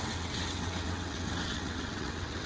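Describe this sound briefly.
Diesel-electric locomotive at the rear of a BNSF double-stack container train passing and pulling away.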